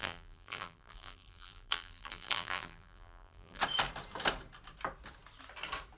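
Wooden hand loom being worked: a run of irregular wooden clacks and knocks, loudest about halfway through.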